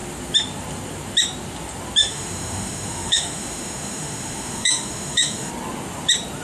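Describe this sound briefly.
Prairie dog barking.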